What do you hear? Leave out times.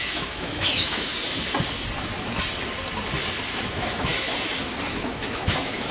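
Pneumatic piston filling and screw capping machine running.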